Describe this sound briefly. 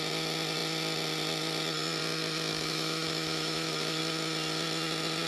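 XTM 457 nitro engine of a 1/8 scale monster truck running steadily at a fast idle just after starting.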